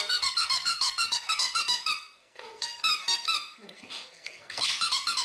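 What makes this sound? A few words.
dog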